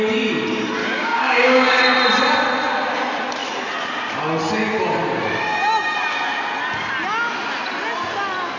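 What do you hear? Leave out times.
Basketball being dribbled on an indoor court, under the voices and shouts of a large crowd echoing in the gym.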